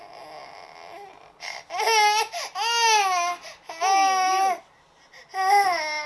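A seven-month-old baby boy crying: quiet fussing, then four loud wavering wails starting about one and a half seconds in. He is upset at being stuck standing, unable to work out how to sit back down.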